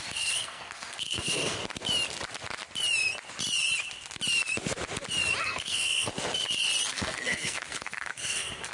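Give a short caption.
A consumer firework cake firing one shot after another, a steady run of sharp bangs and crackling bursts with no pause.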